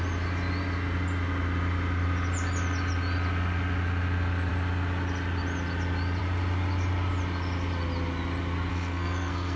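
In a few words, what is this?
mechanical drone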